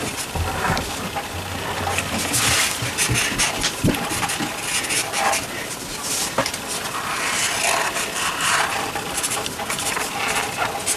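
Felt-tip markers rubbing and scratching on paper in faint, irregular strokes as children draw.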